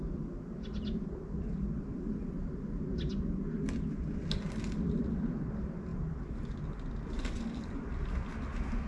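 A steady low outdoor rumble, with a few brief high chirps of small birds scattered through it.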